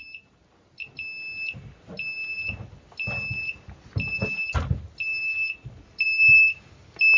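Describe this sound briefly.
FPV quadcopter's lost-model beeper sounding after a crash.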